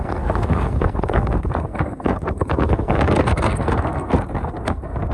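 Wind buffeting the camera's microphone in a loud, gusty rumble, with footsteps on dry, stony ground showing through as irregular steps.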